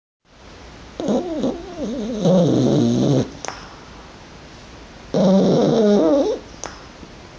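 French bulldog snoring in its sleep: two long, wavering snores about four seconds apart, each ending in a short click.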